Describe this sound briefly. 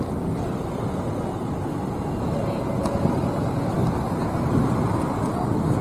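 Wind buffeting an outdoor microphone: a steady low rumble that swells in small gusts, with faint distant voices under it.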